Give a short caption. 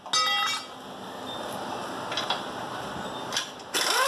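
Pneumatic tools on an air hose, an air ratchet or impact wrench, running in long bursts with a steady hiss while bumper bolts are undone.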